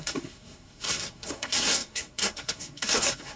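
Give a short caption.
Hacksaw cutting through a wire-reinforced toilet discharge hose: a run of repeated, uneven back-and-forth saw strokes.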